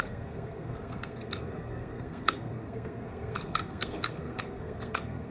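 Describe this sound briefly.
Brinks resettable four-dial combination padlock, its number wheels rolled by thumb to enter the combination.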